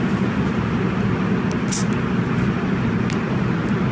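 Steady low background hum and hiss with a couple of faint plastic clicks, one about two seconds in and a sharper one near the end, as small red two-pin battery connector plugs are pushed together.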